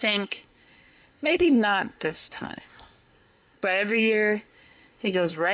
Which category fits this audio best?
Speech > Solo speech